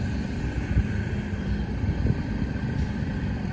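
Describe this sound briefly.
Steady low rumble of a running engine.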